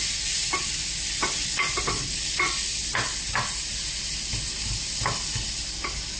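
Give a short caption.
Chopped tomatoes and onions sizzling in hot olive oil in a stainless steel pan.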